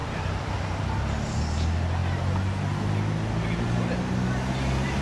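A motor vehicle's engine running close by: a low, steady hum that steps up and down in pitch a few times. People are talking over the street noise.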